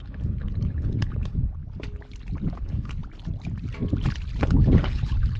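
Shallow muddy water splashing and sloshing in quick irregular strokes as catfish thrash and hands and feet work through the puddle, over a low rumble of wind on the microphone.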